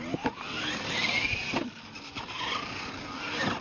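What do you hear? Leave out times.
Radio-controlled monster truck's electric motor whining, its pitch rising and falling again and again as the throttle is worked. A few sharp knocks come from the truck landing and tumbling on the dirt.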